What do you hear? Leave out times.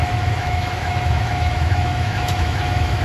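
Japanese level-crossing warning bell ringing steadily over a constant low rumble, while a Toyama Chiho Railway train approaches from the distance.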